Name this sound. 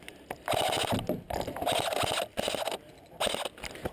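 airsoft gun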